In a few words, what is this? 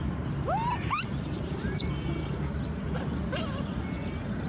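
monkey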